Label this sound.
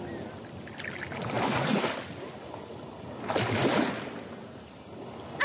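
ocean waves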